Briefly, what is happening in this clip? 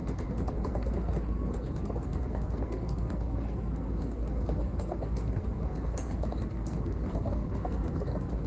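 Typing on a laptop keyboard.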